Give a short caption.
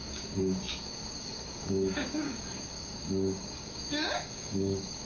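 Kakapo booming.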